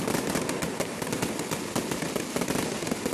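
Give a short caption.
Fireworks display: aerial shells bursting overhead in a dense, continuous barrage of bangs and crackles.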